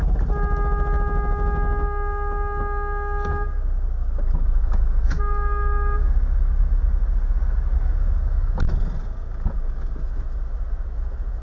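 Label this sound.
car horn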